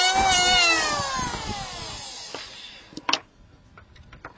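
Electric hand planer switched off, its motor whine falling steadily in pitch as it spins down over about two seconds. A sharp knock about three seconds in, followed by a few light taps.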